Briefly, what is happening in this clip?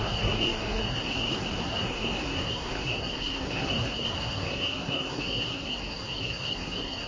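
A chorus of calling frogs: a dense band of fast, repeated chirping.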